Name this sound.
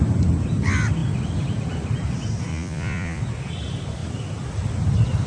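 crow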